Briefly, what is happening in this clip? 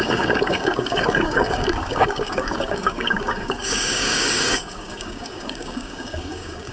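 Scuba diver breathing through a regulator underwater.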